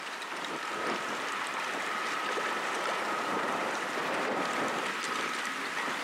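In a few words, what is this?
river water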